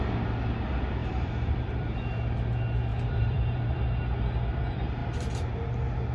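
Steady low rumble and hum of an approaching electric passenger train, heard over general outdoor noise.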